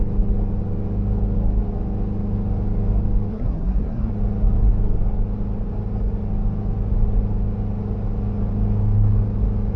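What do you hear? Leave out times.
1973 VW camper van's air-cooled flat-four engine, freshly rebuilt, running steadily under way at a constant speed: an even, unbroken drone with road noise underneath.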